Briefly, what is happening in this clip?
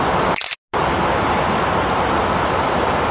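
Steady rushing background noise.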